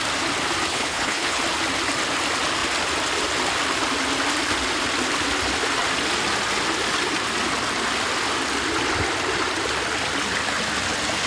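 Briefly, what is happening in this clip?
Muddy water rushing out of concrete culvert pipes and pouring over a concrete apron in a steady flow.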